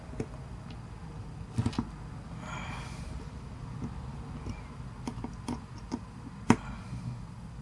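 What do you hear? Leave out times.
Scattered small clicks and taps from handling a small carbon-fibre RC helicopter frame and a hex screwdriver while its screws are loosened.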